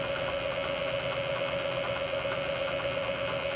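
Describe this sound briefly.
Bridgeport milling machine running a face mill at about 800 RPM: a steady machine hum with one constant mid-pitched tone.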